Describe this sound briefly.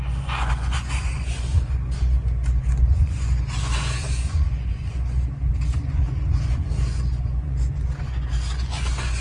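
Pages of a hardcover photobook being turned and smoothed by cotton-gloved hands: intermittent soft paper rustling and sliding.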